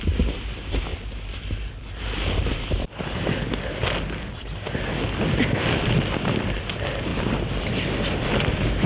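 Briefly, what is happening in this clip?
Close, irregular rustling of nylon sleeping-bag and hammock fabric, with zipping, as a person shifts about and settles into a sleeping bag.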